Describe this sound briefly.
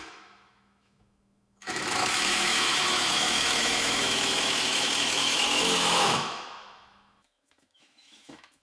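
Ryobi cordless impact driver driving a long screw through the cabinet's plywood cleat into the wall.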